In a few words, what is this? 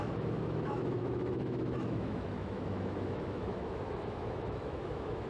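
rumble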